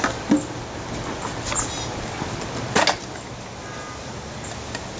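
Lid of an old metal tobacco tin being pried off by hand: a few small metallic clicks, then a sharp click about three seconds in as the lid comes free.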